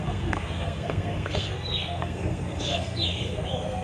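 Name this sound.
bird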